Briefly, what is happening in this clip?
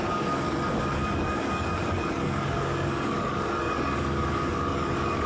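A charter fishing boat's engine running steadily at cruising speed, with the rush of water from the hull and wake.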